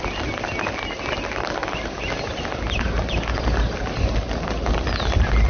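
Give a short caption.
Footsteps on wet asphalt, a steady run of short scuffing clicks, with birds chirping now and then.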